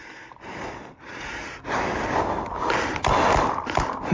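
A person breathing hard close to the microphone, the breaths coming as short rushes of air that grow louder. A few sharp pops come in the last second and a half.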